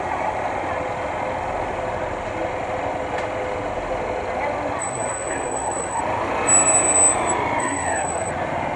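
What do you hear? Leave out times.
Small motorcycle engine idling at a standstill amid street noise and indistinct voices.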